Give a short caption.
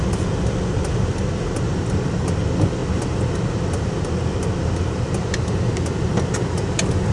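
Steady cabin noise of a vehicle driving on wet pavement.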